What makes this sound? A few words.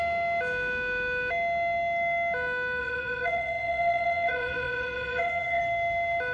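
level-crossing alarm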